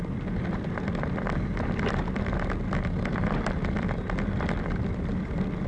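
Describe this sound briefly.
Bicycle riding heard from a bike-mounted camera: tyres rolling over gravel and asphalt.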